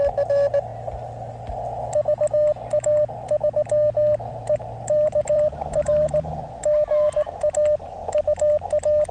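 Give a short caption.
Morse code (CW) on a QRP ham radio transceiver: a single tone keyed on and off in quick dits and dahs, with band hiss between.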